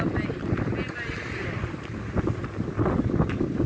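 Wind buffeting the microphone outdoors, a rough steady rush with scattered brief knocks, over faint distant voices.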